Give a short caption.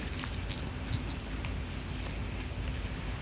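Two cats tussling on a rug and cloth.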